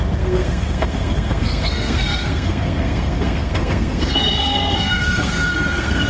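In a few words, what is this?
freight train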